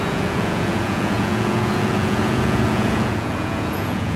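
Bus engine running steadily under way, with a dense rush of road noise over it; the engine note shifts a little about three seconds in.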